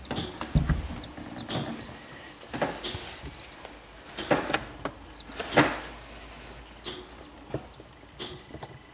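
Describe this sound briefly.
Seven-day-old corncrake chicks cheeping: short high peeps repeated many times, in quick runs. A few sharp knocks and rustles of handling sound among them.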